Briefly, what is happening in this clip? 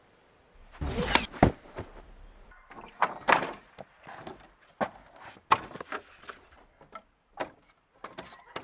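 Wooden pallets knocking and clattering in a run of scattered thuds.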